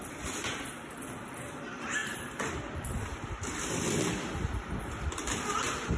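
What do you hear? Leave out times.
Corrugated cardboard packaging being torn and pulled off a large parcel: irregular ripping and rustling.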